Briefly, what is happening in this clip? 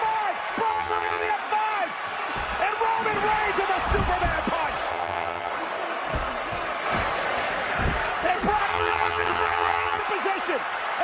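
Large arena crowd cheering and yelling loudly throughout, with several heavy thuds of bodies hitting the wrestling ring canvas.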